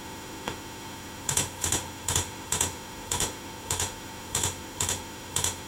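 Computer mouse button clicking, about two clicks a second, each a sharp press and release, starting about a second in after near silence.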